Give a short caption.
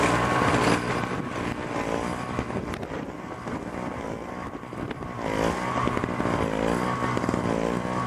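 A vehicle engine revving up and down over and over.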